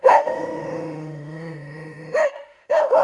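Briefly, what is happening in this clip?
Kintamani dog barking: a short bark.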